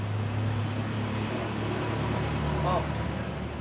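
A motor vehicle's engine running steadily with a low hum, its pitch stepping up a little past the middle, over street traffic noise.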